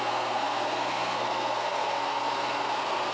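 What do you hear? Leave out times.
Hotpoint Ultima WT960 front-loading washing machine spinning its drum at about 1400 rpm: a steady, loud motor whine and drum rumble. The load of three pairs of trousers is spinning unbalanced.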